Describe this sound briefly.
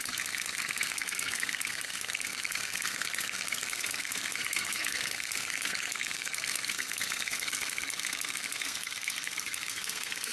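Model inline twin-cylinder four-stroke engine, with its valves mounted below the cylinders, running steadily with a rapid, even clatter.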